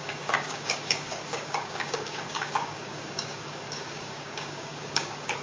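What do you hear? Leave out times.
Spoon clicking against a glass bowl while beating cream with powdered sugar.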